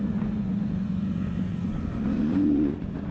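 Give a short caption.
Honda CRF150R dirt bike's single-cylinder four-stroke engine running while ridden.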